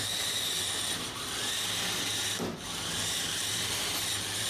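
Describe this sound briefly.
Märklin 1022 electric motor and its reduction gearing whirring steadily as a metal construction-kit E60 locomotive pulls two metal goods wagons along G gauge track. The sound dips briefly a few times.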